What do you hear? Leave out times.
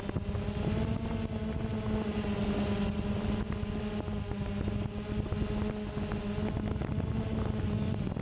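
Quadcopter drone's electric motors and propellers buzzing steadily from close by, the pitch wobbling up and down with the throttle as it climbs.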